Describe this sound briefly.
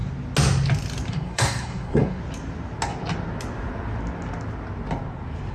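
Irregular clicks, taps and knocks of hand tools and metal parts being handled during work on a car's rear shock absorbers.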